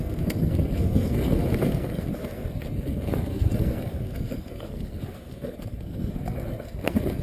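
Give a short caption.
Mountain bike running fast downhill on a dirt trail, heard from a helmet camera: a steady low rumble of wind on the microphone and tyres on the ground.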